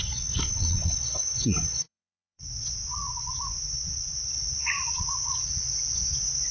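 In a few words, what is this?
insects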